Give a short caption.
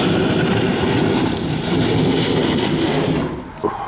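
Teardrop camper's galley hatch door sliding sideways along its hurricane hinge.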